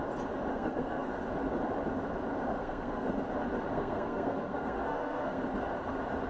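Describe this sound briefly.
A JR 205 series electric train running along the line: a steady rumble of wheels and running gear.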